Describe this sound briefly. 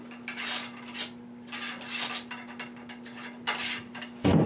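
A solvent-wet cleaning patch on a ramrod scrubbed back and forth inside a muzzleloader's barrel.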